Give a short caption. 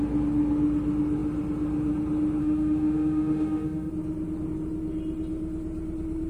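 LG front-loading washing machine spinning its drum with a slightly unbalanced load. A steady motor whine rises slowly in pitch as the spin speeds up, over a constant low rumble.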